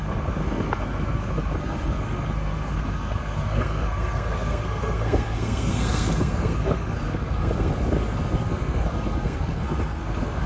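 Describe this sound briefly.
A vehicle travelling along a road: a steady low rumble of engine and road noise with wind on the microphone. Three brief whooshes come at intervals.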